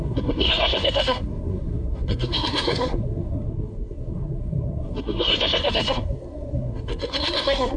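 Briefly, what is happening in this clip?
Long-tailed goral calls.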